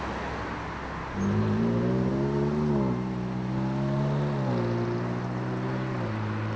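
A car's engine pulling hard: its note jumps up about one and a half seconds in, climbs and drops back twice, then steps down to a steadier, lower note near the end, over a haze of traffic noise.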